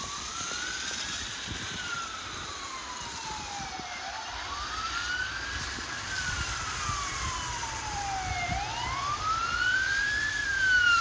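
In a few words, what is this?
siren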